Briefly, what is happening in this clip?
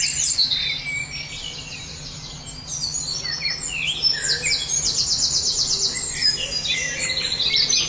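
A dense chorus of several songbirds chirping and singing at once.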